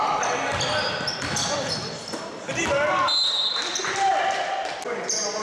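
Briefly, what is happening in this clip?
Basketball game sound in a gym: a ball bouncing on the hardwood floor amid the voices of players and spectators, with the hall's echo.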